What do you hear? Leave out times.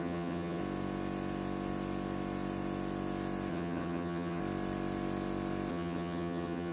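A 100-litre, 14 CFM air compressor's electric motor and pump running steadily under full load, working hard to refill the tank while sandblasting draws the air off.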